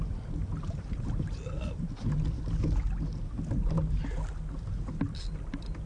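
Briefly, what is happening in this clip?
Water splashing and rushing along a kayak's hull, with wind buffeting the microphone as a low rumble.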